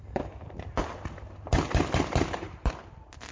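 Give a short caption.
Aerial fireworks going off overhead: a string of sharp bangs as shells burst.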